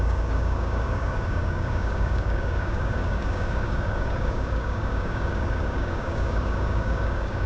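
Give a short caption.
Volvo semi truck's diesel engine and road noise droning steadily while driving, with a steady high whine on top.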